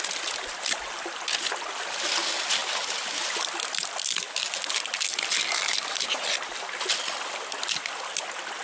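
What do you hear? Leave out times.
Shallow stream running steadily over stones.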